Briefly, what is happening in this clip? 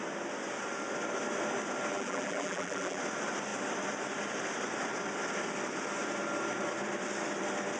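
Pet food extrusion production line machinery running: a steady, loud mechanical hum and whir from motors, chain drives and conveyors.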